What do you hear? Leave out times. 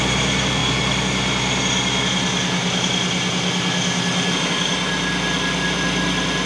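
Supercharged Infiniti Q50's VQ37VHR 3.7-litre V6 idling steadily on its first run after the supercharger install, while the cooling system is being bled.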